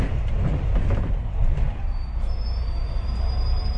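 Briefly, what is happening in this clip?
Inside a moving London double-decker bus: steady low drone of the engine and the rumble of the ride, with creaks and rattles from the bodywork.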